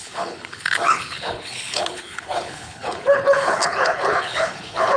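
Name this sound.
dog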